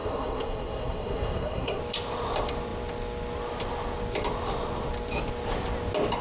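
Scattered small clicks and taps of a screwdriver working terminal screws and wires in a steel junction box, the loudest about five and a half seconds in, over a faint steady hum.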